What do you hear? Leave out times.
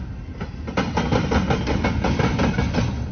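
Freight car wheels rolling across a railroad diamond crossing, each set of wheels pounding over the crossing rails in a loud burst of metallic clatter.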